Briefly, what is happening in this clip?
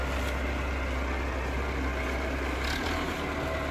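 IMT 577 DV tractor's diesel engine running steadily as it pulls a working corn picker.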